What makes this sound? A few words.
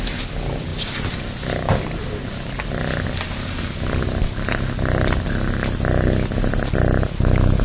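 cat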